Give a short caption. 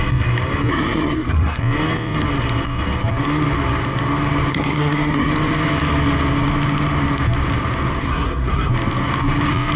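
Ski-Doo snowmobile engine running under throttle through deep powder, its pitch rising and falling as the throttle is worked.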